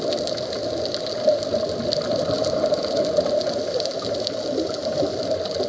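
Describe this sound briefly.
Underwater ambience: a steady, muffled rush of water with many faint scattered clicks and crackles.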